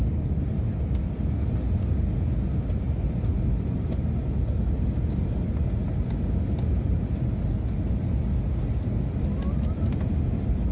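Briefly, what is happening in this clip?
Inside an airliner cabin during landing.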